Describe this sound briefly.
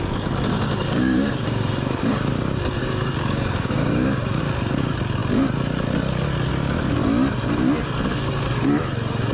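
KTM 250 dirt bike engine revving up and down again and again as it is ridden along a tight trail.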